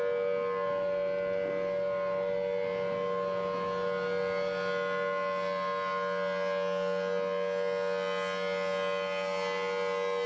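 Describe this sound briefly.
Pole-mounted outdoor warning siren sounding a steady, unbroken tone.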